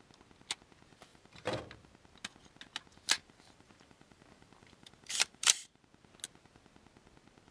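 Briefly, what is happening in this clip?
Smith & Wesson M&P15 AR-15 rifle fired as single shots.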